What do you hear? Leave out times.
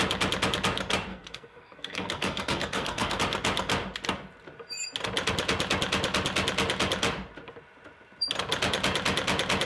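Power hammer forging a glowing steel bar.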